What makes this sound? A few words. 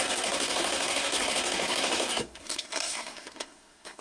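sewing machine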